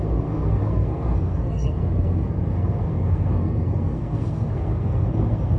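Steady low outdoor background rumble, with a couple of faint short bird chirps, one about two seconds in.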